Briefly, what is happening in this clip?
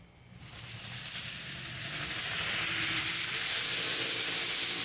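N-scale model train running along the track.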